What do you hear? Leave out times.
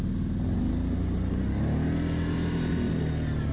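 Kawasaki KVF 750 Brute Force quad's V-twin engine running.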